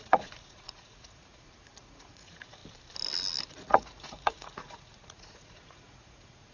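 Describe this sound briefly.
Irregular handling noises in a canoe: scattered clicks, light metallic rattling and knocks against the hull.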